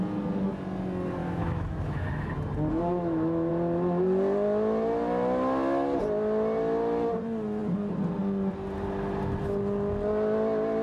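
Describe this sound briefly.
Ferrari F430's V8 engine heard from inside the cockpit at racing speed. The revs climb in long rising sweeps, drop suddenly at gear changes, and give short quick blips as it comes off the throttle into corners.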